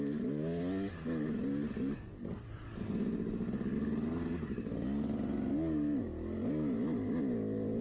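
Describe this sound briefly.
Yamaha YZ250 two-stroke dirt bike engine revving up and down again and again as the throttle is worked through sandy ruts, with a few short dips where the throttle is shut off.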